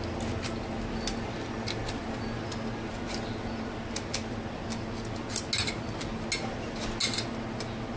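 Small clicks and scrapes of a knife and hand peeler working fruit and beetroot over a steel plate. The clicks are scattered and light, with a handful of sharper ones in the second half, over a steady low hum.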